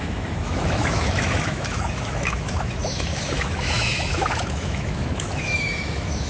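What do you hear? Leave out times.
Water splashing and sloshing as Australian pelicans swim, dip their bills and flap in a pond.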